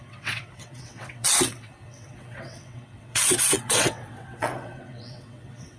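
Several short blasts of compressed air from a blow gun fed by a homemade silent air compressor, the loudest about one and a half seconds in and a pair around three and a half to four seconds, over the compressor's low steady hum.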